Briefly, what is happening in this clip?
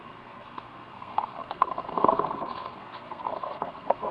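Eastern screech owl shuffling and scratching in the wood-shaving litter of its nest box: dry rustles and scratches in fits.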